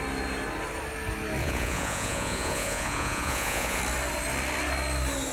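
Electric RC helicopter, a TSA 700 with 685 mm rotor blades, flying freestyle aerobatics: the rotor's buzz and whoosh swells and shifts as the pilot works the collective, over a steady high motor whine.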